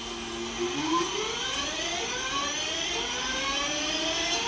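A Class 323 electric multiple unit pulling away. Its traction equipment holds a steady two-note hum, then about a second in starts a rising whine that climbs in steps and restarts lower several times as the train gathers speed.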